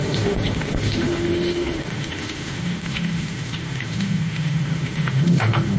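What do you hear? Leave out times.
Food frying in hot oil in a pan.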